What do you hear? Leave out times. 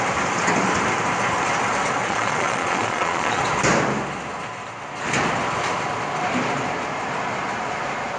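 An ice crusher's motor runs steadily while crushed ice slides down its steel chute into a sack.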